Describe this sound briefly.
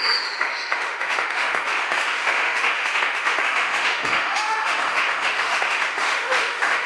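Audience applauding steadily.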